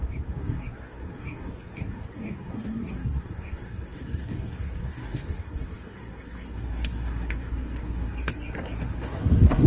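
A stone knocking on tropical almond nuts on a concrete slab to crack them open, a few sharp knocks with the loudest just before the end. A small bird chirps repeatedly, about twice a second, through the first three seconds.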